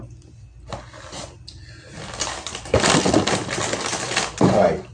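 Plastic snack packaging crinkling and crackling as it is handled: a few light clicks at first, then continuous crackling from a little over two seconds in, with one sharp, loud crackle near the end.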